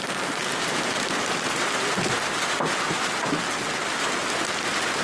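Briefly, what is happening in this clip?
Small wood fire crackling under fish grilling on a metal grate: a soft steady hiss with scattered sharp pops.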